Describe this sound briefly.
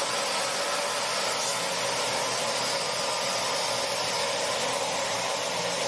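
Miele vacuum cleaner running steadily.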